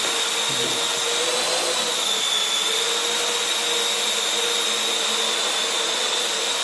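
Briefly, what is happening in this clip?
Parrot AR.Drone quadcopter in flight, its four electric motors and propellers whirring with a steady high whine. The pitch wavers briefly a few times as the drone manoeuvres.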